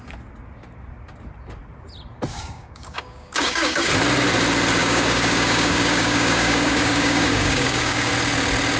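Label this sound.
car engine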